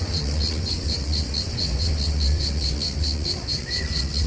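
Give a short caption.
Insects, cricket-like, singing a steady high trill made of very fast, even pulses.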